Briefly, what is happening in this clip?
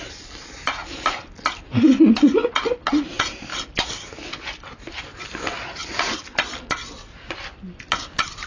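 Spoons clinking and scraping on plates as two people eat instant noodles fast, with many short clicks and some slurping. A short vocal sound.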